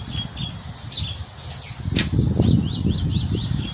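Small birds chirping in runs of short, quickly repeated notes, over a low rumble that grows louder about halfway through.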